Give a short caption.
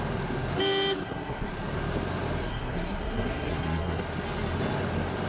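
City road traffic heard from inside a vehicle: steady engine and road rumble.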